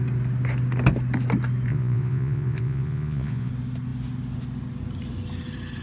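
A steady low hum runs throughout. A little over half a second in comes one sharp click, then a couple of softer knocks, as a pickup truck's door is opened to get into the cab.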